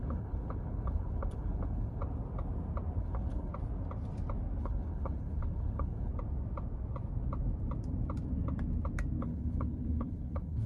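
Turn-signal indicator ticking steadily inside a 2022 Ford F-150's cab, about three even clicks a second, over the low rumble of the 5.0 V8 and the road.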